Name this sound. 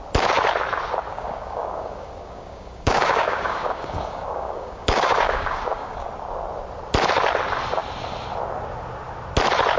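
pistol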